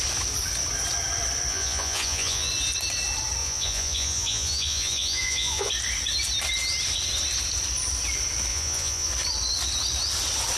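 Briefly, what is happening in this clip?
Outdoor ambience: a steady high-pitched insect drone with scattered short bird chirps, faint clicks and a low rumble.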